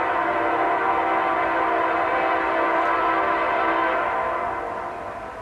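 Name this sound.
crossing bell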